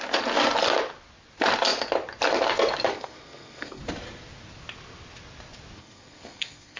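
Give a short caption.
Handling noise of PEX plumbing work: scattered clicks and taps of plastic tubing and a fitting being handled, with a few louder short scraping rustles.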